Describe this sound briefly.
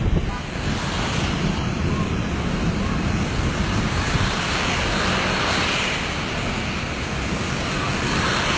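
Steady rushing of a waterfall pouring down a rock face, with wind buffeting the microphone.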